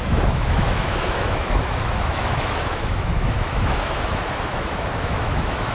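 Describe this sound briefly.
Sea surf washing onto a sandy beach in uneven swells, with wind buffeting the microphone in a steady low rumble.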